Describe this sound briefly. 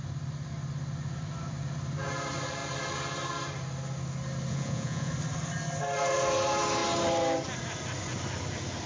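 Approaching diesel freight locomotive sounding its horn for a grade crossing in four blasts, the first the longest and the last the loudest. Under the blasts the low rumble of the diesel engines grows steadily louder as the train draws near and passes.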